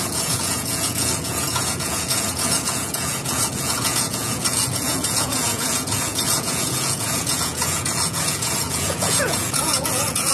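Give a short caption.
Hand chain hoist rattling with rapid clicks as it lifts a crucible of molten metal up out of a pit furnace, over a steady hiss.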